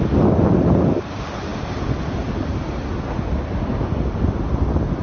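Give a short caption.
Wind buffeting the microphone over the wash of ocean surf.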